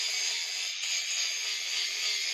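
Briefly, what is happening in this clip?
Wire-feed (MIG) welder arc crackling as a bead is laid on a pocket bike's steel frame.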